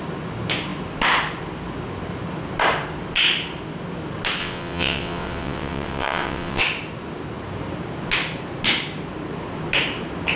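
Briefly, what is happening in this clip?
Open-handed slaps on bare faces, two people slapping each other in turn.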